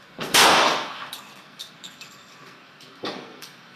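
A single shot from a Glock 20 10mm Auto pistol firing 180-grain factory ammunition, about half a second in, with a short echoing tail. A few light clinks follow, and a quieter bang comes near the end.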